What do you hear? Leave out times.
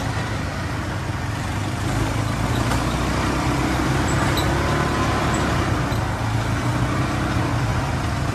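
Quad bike (ATV) engines running steadily on the move along a dirt track, with rolling tyre and road noise.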